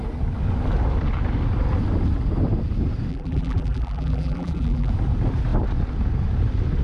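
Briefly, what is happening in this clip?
Mountain bike ride heard from the rider's camera: wind rushing over the microphone and tyres running on a dirt trail. Scattered clicks and knocks from the bike rattling over the ground run throughout.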